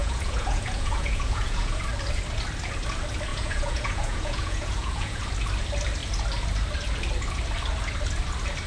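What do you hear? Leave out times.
Garden water fountain trickling and dripping steadily, with a low steady rumble underneath.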